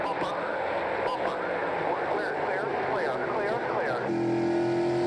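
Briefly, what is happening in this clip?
A pack of NASCAR Pinty's Series V8 stock cars racing at speed, many engines at full throttle sweeping past with shifting pitches.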